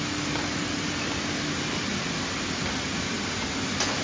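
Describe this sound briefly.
Fabio Perini tissue converting line running: a steady, noisy machine din with a constant hum underneath.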